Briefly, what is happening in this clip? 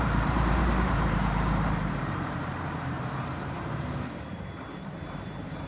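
LMV 12/D heavy forklift's diesel engine running.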